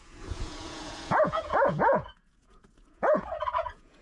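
Dog barking: three quick barks about a second in, then one more a second later.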